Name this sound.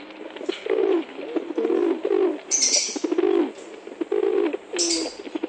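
pigeon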